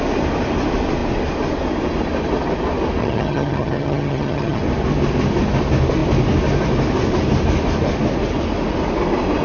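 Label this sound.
freight train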